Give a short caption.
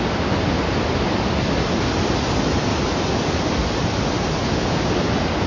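The Rhine Falls' torrent of water plunging over the rocks, heard close up as a loud, steady rushing roar.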